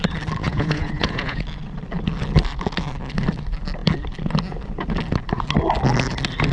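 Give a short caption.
Leaves and twigs rustling and snapping right against the microphone, with frequent sharp clicks and knocks, as giant honey bee comb is cut from the branch into a plastic bucket. A steady low hum runs underneath, from the swarm of bees around the nest.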